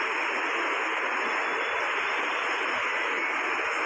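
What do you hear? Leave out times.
A steady, even rushing noise with no distinct events, like air or machinery hum picked up by a phone microphone.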